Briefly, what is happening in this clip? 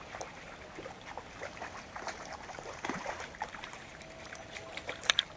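A hooked shad being reeled in on a spinning rod, splashing at the surface, with scattered light ticks from the reel and line throughout.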